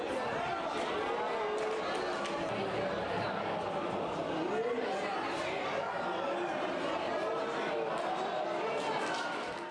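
Many indistinct voices shouting and chattering over one another, players and onlookers at a football match, fading out near the end.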